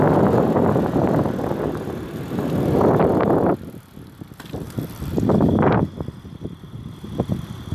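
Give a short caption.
Bicycle riding, heard from a camera mounted on the bike.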